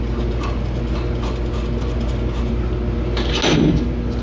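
A short metallic clatter about three and a half seconds in, bolts rattling as they are pulled from a steel magnetic parts dish. Under it, a steady low hum and a few faint ticks of hand work on the carburetor.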